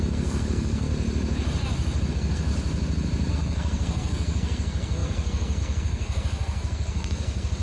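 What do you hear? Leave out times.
Vehicle engine running over a steady low hum.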